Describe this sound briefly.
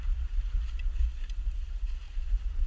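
Wind buffeting the camera microphone during a ski descent, a steady low rumble, over the hiss and scrape of skis sliding on packed snow.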